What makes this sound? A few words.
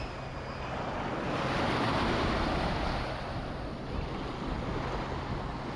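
waves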